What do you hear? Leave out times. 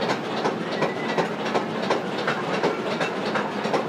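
Ride train running on its track, its wheels clattering steadily over the rails.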